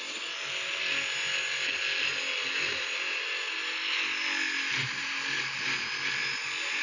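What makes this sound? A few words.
power tool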